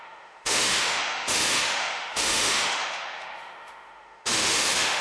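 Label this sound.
machine gun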